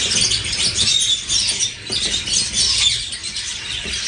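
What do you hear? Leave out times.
A flock of canaries chirping and singing together: a dense, continuous stream of short high chirps and trills from many birds at once.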